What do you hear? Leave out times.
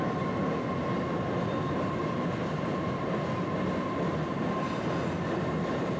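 Freight train of covered hoppers and autorack cars rolling past on an elevated track: a steady, loud wheel-on-rail rumble.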